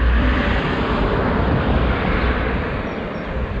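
Steady outdoor ambient noise: an even rushing hiss with a low rumble that comes and goes, fading slightly towards the end.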